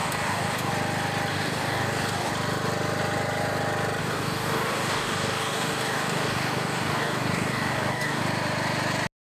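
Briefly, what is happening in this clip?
Troy-Bilt riding lawn tractor's engine running steadily as the tractor is driven over the plot.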